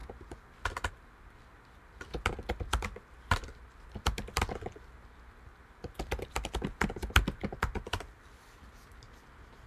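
Typing on a computer keyboard: quick runs of keystrokes in several short bursts with pauses between them.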